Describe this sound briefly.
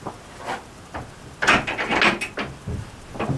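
A few faint footsteps on the cellar floor.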